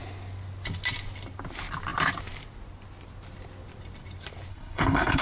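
Plastic walkie-talkie casing being handled and pressed together: a few light clicks, then a cluster of louder knocks near the end, over a low steady hum.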